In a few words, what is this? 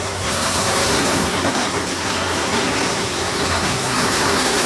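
outboard motor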